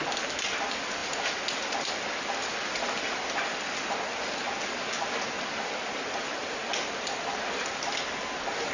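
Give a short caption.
Light drizzling rain falling on an asphalt road: a steady fine hiss with many individual drops ticking sharply.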